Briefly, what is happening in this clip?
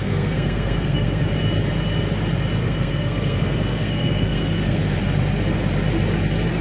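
Log truck's engine running steadily to drive its knuckleboom log loader's hydraulics, with a steady high whine over the engine drone.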